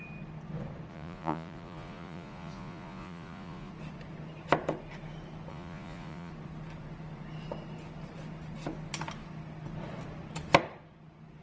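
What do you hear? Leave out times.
A chef's knife cutting kabocha squash on a cutting board: irregular sharp knocks as the blade goes through the hard flesh and skin and strikes the board, over a steady low hum.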